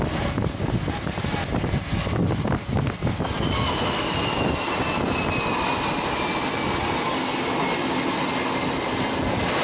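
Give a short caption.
Aircraft jet engines running on a carrier flight deck: a steady turbine whine that slowly falls in pitch.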